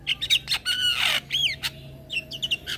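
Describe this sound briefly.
Young male Javan myna singing: a rapid string of harsh squawks, sharp clicks and short whistled notes.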